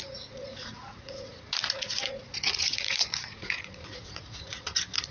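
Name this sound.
handling noise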